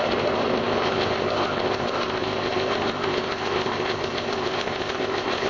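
Usha domestic sewing machine running and stitching cloth, its needle mechanism clattering in a fast, even rhythm. This is a test run of the straight stitch after a repair for thread breaking, with the thread now catching properly.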